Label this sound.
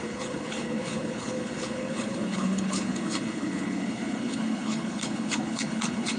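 plastic mechanism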